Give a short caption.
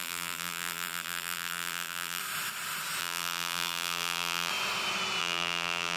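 A Cessna 550B Citation Bravo's twin Pratt & Whitney Canada PW530A turbofans running at taxi power: a steady jet whine and rush.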